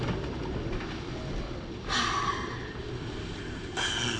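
Steady low rumble of storm wind buffeting a sailboat at anchor, with two brief hissing rushes about two and four seconds in.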